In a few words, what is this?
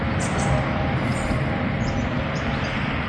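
church bells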